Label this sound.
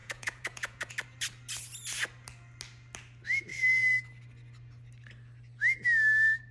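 whistling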